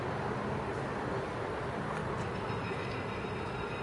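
Steady rushing noise of wind on the microphone mixed with rumble from rolling over the road surface while moving along the street.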